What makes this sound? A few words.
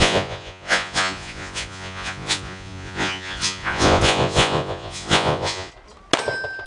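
pistol gunfire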